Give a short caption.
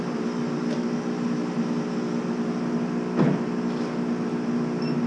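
Steady hum of a Chinese CO2 laser cutter's equipment running.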